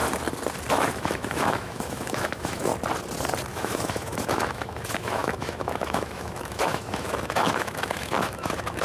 Green Bay, WI, USA - Icy Fox River Trail
Sounds underfoot as we walk across melting ice and snow down the Fox River Trail. Lake Michigan gulls have come to the thawing river, looking for food. Recorded with the mighty and handy Sony PCM-D50 with built in mics.
Brown County, Wisconsin, United States of America, 17 March 2013, 16:50